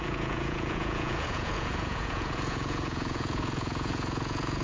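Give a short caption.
Dirt bike engine running at a steady, moderate throttle while being ridden, with a couple of brief dips in pitch.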